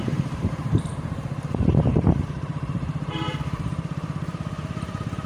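Motorcycle engine running while riding, a little louder about two seconds in, with a short horn beep about three and a half seconds in.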